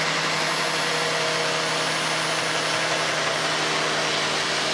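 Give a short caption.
Handheld electric belt sander running steadily as it sands along a long curved wooden piece, a thin high whine over the motor's steady noise.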